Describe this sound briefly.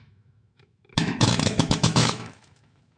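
A scorched computer circuit board sparking and flaring up where a rod is held to it: five short bursts of hissing crackle.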